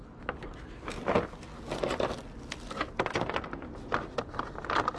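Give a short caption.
Handling trash at a dumpster: plastic bags rustling and crinkling, mixed with repeated knocks and thuds as the dumpster's hinged lid is lifted and let back down.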